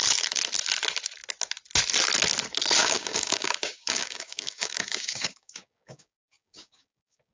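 A foil trading-card pack wrapper being torn open and crinkled by hand. There are two loud spells of tearing and crackling over about four seconds, then lighter rustling.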